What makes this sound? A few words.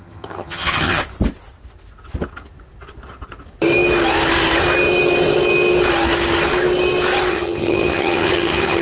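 miter saw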